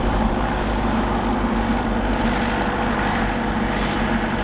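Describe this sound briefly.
Robinson R22 Beta II helicopter's four-cylinder Lycoming piston engine running steadily at low power on the ground, with the rotors turning, during warm-up after engine start.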